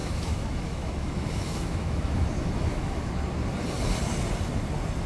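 Wind buffeting the microphone on a moving river cruise boat, over the steady low rumble of the boat running on the water, with gusts swelling about a second in and again near the end.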